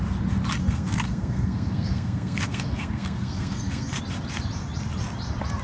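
Knife cutting through the thick pith of a pomelo on a wooden board: irregular short, crisp cuts. Birds chirp faintly over a steady low background rumble.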